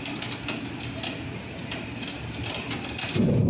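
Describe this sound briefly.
Rain during a thunderstorm.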